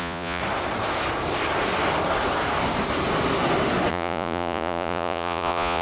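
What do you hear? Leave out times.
F-15E Strike Eagle's twin jet engines on landing approach.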